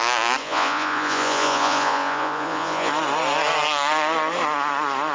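Motocross bike engines revving on the track, the pitch wavering up and down quickly as the throttle is worked through the corners.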